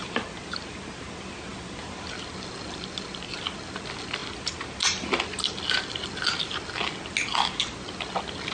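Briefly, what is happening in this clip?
Close-up chewing and biting of air-fried lemon pepper chicken wings: irregular wet mouth clicks and crunches as the meat is pulled from the bone and eaten.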